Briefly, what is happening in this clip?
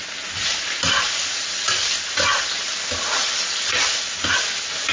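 Diced potatoes sizzling in hot olive oil in a frying pan, a steady hiss, with about eight sharp scrapes and knocks of a utensil against the pan as they are stirred.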